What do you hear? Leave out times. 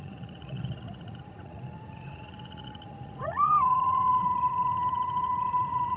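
Wolves howling: long, steady held notes, two howls overlapping.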